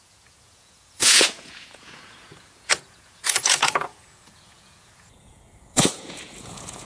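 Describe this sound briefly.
Moderated Benelli Lupo bolt-action rifle in 6.5 Creedmoor fired repeatedly from a bench.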